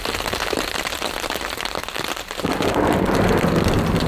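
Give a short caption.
Steady rain falling on a tarp shelter and the surrounding forest.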